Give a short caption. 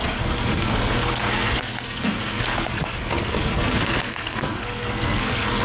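Fishing boat's engine running steadily under a hiss of water spray and splashing.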